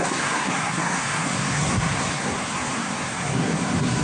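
Kubota DC-70 Pro combine harvester's diesel engine running steadily under load while it cuts rice: a steady low hum under a hiss of machine noise.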